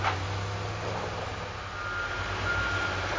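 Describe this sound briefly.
Heavy forestry machinery's diesel engines running steadily.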